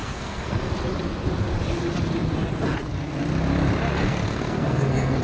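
Roadside traffic noise and wind on the action camera's microphone. From about three and a half seconds in, a heavy vehicle's engine adds a steady low hum.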